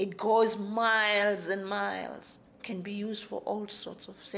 Library of National Gallery, Harare, Zimbabwe - Virginia Phiri talks women’s struggle and creativity…
We are with the writer Virgina Phiri in the open meeting room adjacent to the library of the National Gallery. It’s a bit “echo-y” in here; but the amplified park preachers from Harare Gardens drove as inside. What you are listening to are the final 10 minutes of a long conversation around Virginia’s life as a woman writer in Zimbabwe. Virginia talks about the struggles that women have to go through and encourages her sistaz in the arts to stand strong in their creative production; “We have always done that!.... traditionally women were allowed to do it…!”.
Find the complete interview with Virginia Phiri here: